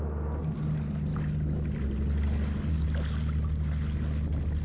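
Coast Guard motor lifeboat's diesel engines running with a steady low hum close by, with water splashing and sloshing at the surface.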